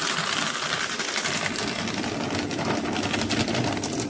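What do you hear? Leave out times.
Deli cross-cut paper shredder running and cutting paper.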